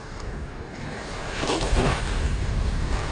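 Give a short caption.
Wind buffeting the microphone over small surf lapping at the shoreline.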